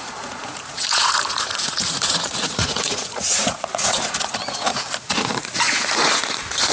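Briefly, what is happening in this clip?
Irregular crunching and crackling of very cold, dry snow: footsteps and handling on a snow-covered deck, in uneven bursts with quieter gaps.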